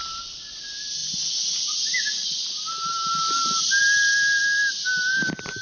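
A series of long, steady whistled notes stepping between a few pitches, over a constant high drone of rainforest insects. A short knock comes near the end.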